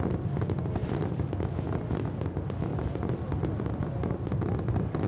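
Aerial fireworks display: shells bursting in quick succession, many bangs and crackles close together over a steady low rumble.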